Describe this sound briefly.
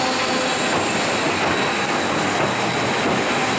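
Steam excursion train, Baldwin 0-6-0 locomotive No. 58 with wooden passenger coaches, rolling across a trestle close by: a steady, loud rumble and clatter of wheels on rail with a thin, high wheel squeal.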